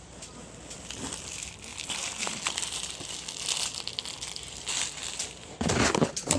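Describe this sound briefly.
Plastic grocery packaging crinkling and rustling in a shopping cart.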